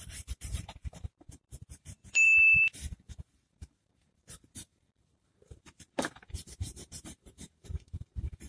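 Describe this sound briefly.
Hand scrubbing of Honda GL Pro engine parts: scattered rubbing and scraping strokes with small knocks.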